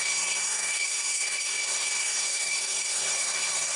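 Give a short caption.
Sears Craftsman radial arm saw running with a steady high whine, its blade ripping a 3/8-inch-thick pine board into 3/8-inch strips.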